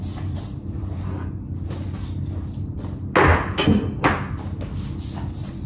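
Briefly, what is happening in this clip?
Ceramic bowls and plates clinking and being set down on a hard surface, in scattered clusters of sharp clinks, over a faint steady hum.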